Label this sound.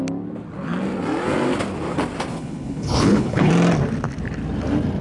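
race truck engine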